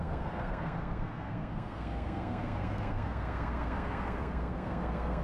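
Steady engine and road rumble heard from inside a moving bus.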